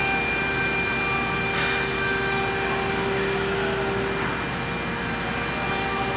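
Steady machine hum with several constant whining tones running throughout, like a motor or fan. A faint brief rustle comes about one and a half seconds in.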